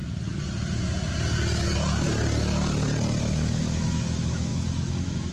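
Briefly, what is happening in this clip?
Road traffic: a steady low engine hum with three vehicles passing, swelling and fading.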